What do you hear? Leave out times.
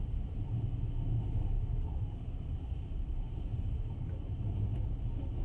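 Passenger train running on the rails, heard from inside the carriage: a steady low rumble.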